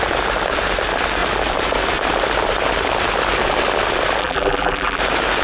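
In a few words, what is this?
rain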